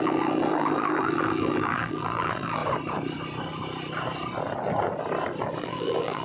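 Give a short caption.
Motorcycle engine running steadily while riding over a loose gravel road, with the tyres crunching over stones.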